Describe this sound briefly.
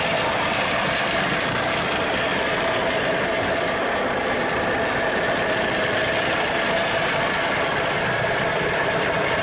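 1984 Kenworth W900's diesel engine idling steadily, heard up close with the hood open.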